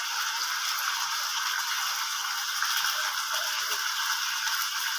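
Steady fine crackling hiss of a little cooking oil heating in a hot aluminium wok, with a couple of faint light knocks.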